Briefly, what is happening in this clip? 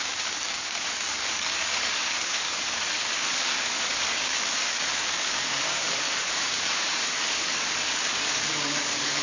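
Three coloured pyrotechnic fountains spraying sparks with a loud, steady hiss.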